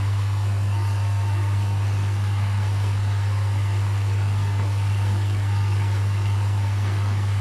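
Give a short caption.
Marine aquarium equipment humming steadily, a constant low electric hum.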